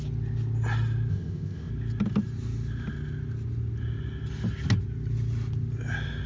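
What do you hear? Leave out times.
Steady low hum of the pickup truck running, heard from under the dashboard in the cab.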